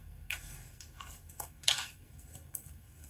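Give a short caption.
Slime being squeezed, poked and folded by hand, making irregular sharp wet clicks and pops at uneven intervals over a faint low hum.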